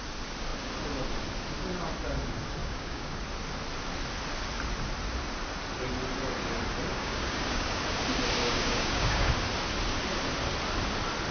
dry garden, Daisen-in, Kyoto - facing ocean
... a single plum flower
blossoming beyond time
gardens sonority